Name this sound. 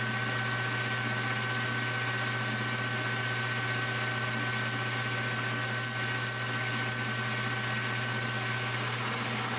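metal lathe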